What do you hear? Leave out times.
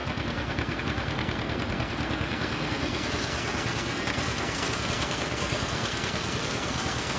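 Old farm tractor engine running steadily under load, its exhaust giving a rapid, even popping.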